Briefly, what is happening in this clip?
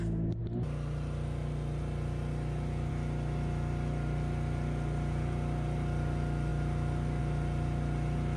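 Small engine running steadily, from a motorised calf-milk feeding cart.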